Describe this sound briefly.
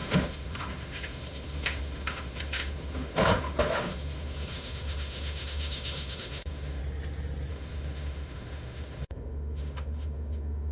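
Kitchen handling sounds: scattered knocks and clinks of dishes and utensils, with rubbing.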